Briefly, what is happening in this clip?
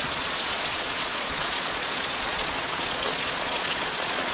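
Heavy rain falling steadily on tile and tin roofs, foliage and a muddy path, with many close drops ticking through it.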